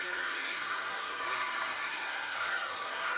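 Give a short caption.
Sentry 40V2T dual-tone civil defense siren sounding, its chord of tones falling slowly and steadily in pitch.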